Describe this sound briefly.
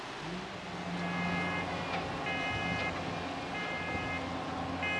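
Amphibious boat driving on its wheels up a slipway out of the sea.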